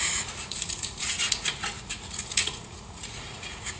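Steel brake backing plate and dust shield being handled and worked by hand: irregular metallic clinks, rattles and scraping as a part is worked loose from its rubber boot.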